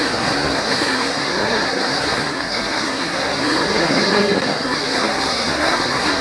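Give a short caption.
Motorboat under way on choppy water.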